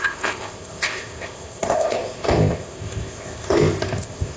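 A wooden spatula stirring cashews and raisins in a frying pan, with a few short, soft knocks and scrapes against the pan; the loudest comes near the end.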